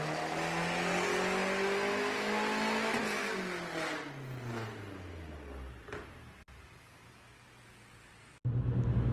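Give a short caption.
Mazdaspeed3's turbocharged 2.3-litre four-cylinder making a dyno pull.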